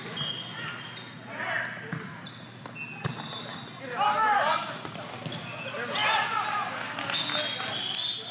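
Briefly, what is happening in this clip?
Indoor volleyball rally in a large hall.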